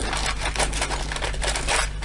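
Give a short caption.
Rustling, crinkling and light clicks of small hobby tools and packaging being rummaged through to find a pair of tweezers.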